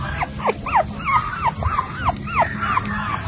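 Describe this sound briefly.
A puppy whimpering and yipping.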